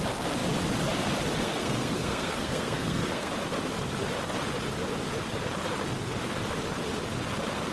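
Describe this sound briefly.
Loud, steady rushing noise of wind and a propeller, picked up by the onboard camera of an RC FPV plane in flight, driven by a brushless outrunner motor with an 8-inch prop.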